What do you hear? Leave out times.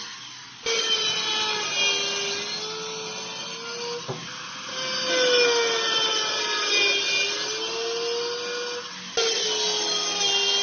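Handheld electric tile cutter with a diamond blade cutting through a ceramic floor tile: the motor whines under load with a gritty cutting noise in several long passes.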